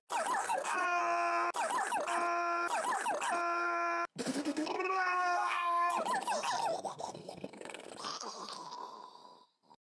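A person screaming: several long, wavering cries held one after another, then a noisy tail that fades away near the end.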